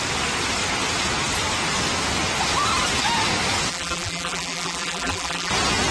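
Rain falling steadily, an even hiss of drops on the ground and foliage, with a brief faint chirp about two and a half seconds in.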